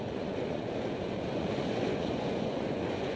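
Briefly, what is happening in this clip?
Wind rushing over a Contour HD helmet camera's microphone on a road-bike descent, growing louder as speed builds.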